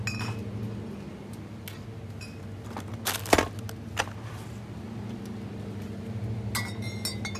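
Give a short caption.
Glass bottles clinking as they are lifted off a shelf and set against one another.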